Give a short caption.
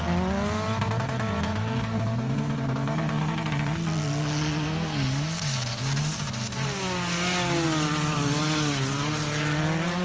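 Several old wreck-race cars running hard on a dirt track, their engines revving up and down so the pitch keeps rising and falling.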